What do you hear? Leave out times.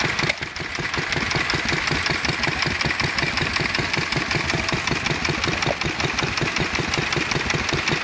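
Vintage stationary engines running, a steady, rapid run of regular firing beats.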